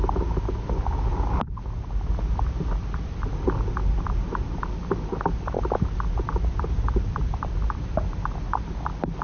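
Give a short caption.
Underwater pond sound heard through a GoPro Hero5's waterproof housing.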